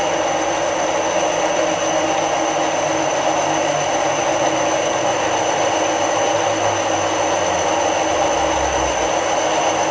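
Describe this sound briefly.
Mini lathe running steadily while a boring bar cuts inside the bore of a cast iron cylinder sleeve.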